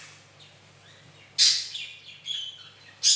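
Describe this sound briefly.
A bird chirping repeatedly.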